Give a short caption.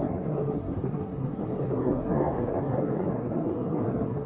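Fireworks display going off: a dense, unbroken run of booms and rumble.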